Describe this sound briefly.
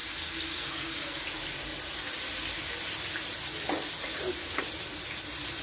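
Coconut-milk stew simmering in a pan with a steady sizzling hiss, stirred with a metal spoon that clinks against the pan several times.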